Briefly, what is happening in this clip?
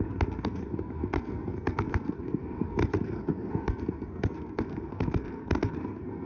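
Fireworks display.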